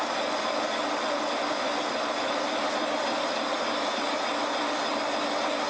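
A boring bar taking a light clean-up cut through the bore of a motor-mount casting, with the machine running steadily: an even mechanical whir with a few held tones.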